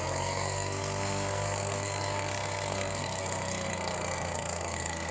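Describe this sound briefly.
Backpack brush cutter's 50 cc two-stroke engine running under throttle.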